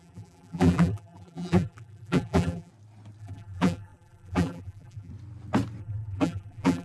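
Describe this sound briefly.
A dozen or so sharp knocks and clacks.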